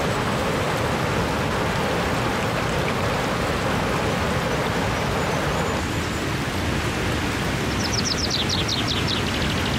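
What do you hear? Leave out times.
River water rushing steadily over a weir.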